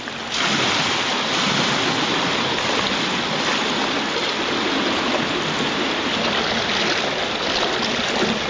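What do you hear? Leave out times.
Swimmer's front-crawl splashing in an indoor pool.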